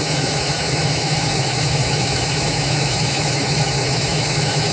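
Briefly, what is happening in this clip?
Grated-carrot halwa frying in oil in a pot, a steady sizzling hiss: the oil has separated and risen to the top, the sign that the carrots are nearly cooked through and browned.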